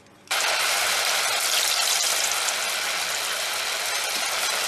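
Murukku dough deep-frying in hot oil: a loud, steady sizzle with crackling that starts suddenly about half a second in.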